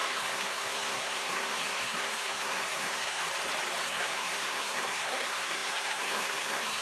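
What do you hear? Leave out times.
Water pumped out of the perforated inlet pipe of a homemade fleece roll filter, running steadily onto and through the fleece in an even splash.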